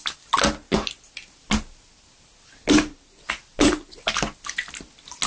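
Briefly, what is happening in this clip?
Clear slime being squeezed, stretched and folded by hand, giving irregular sharp wet pops and clicks in clusters with short pauses between them.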